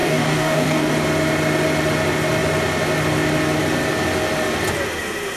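UV flatbed printer running through a print pass: a steady whirring hum of its motors and cooling fans as the bed carriage moves. Near the end a tone slides down, the hum drops a little and there is a click.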